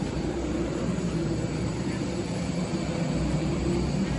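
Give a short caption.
Steady low mechanical drone with a hum.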